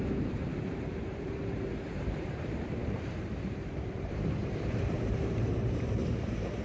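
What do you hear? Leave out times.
Sea surf washing on a rocky shore with wind buffeting the microphone, a steady rushing noise with a faint low hum that comes and goes.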